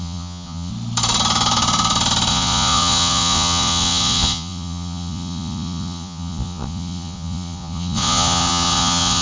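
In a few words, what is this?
hydraulic breaker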